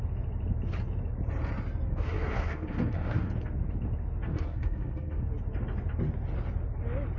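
A boat's engine running with a steady low drone, with scattered clicks and knocks over a haze of wind and water noise.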